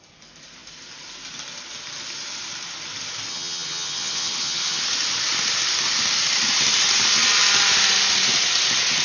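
Kato N-gauge 0 Series Shinkansen model train running on the layout track: the hiss and rumble of its wheels on the rails and its motor, growing steadily louder as it approaches and passes close by.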